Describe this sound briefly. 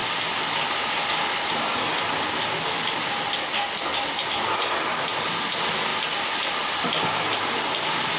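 Small konpeito sugar candies tumbling and sliding in a large rotating metal pan, a steady dense hiss of rolling grains, with the pan's geared drive running underneath.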